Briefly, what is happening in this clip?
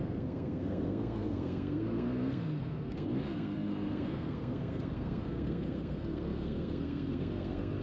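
Motocross bike engine revving hard, its pitch climbing and dropping over and over as the throttle is opened and shut.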